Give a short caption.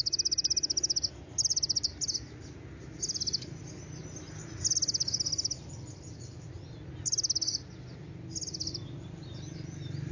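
Caged male Van Hasselt's sunbird (kolibri ninja) singing its 'tembakan cililin'.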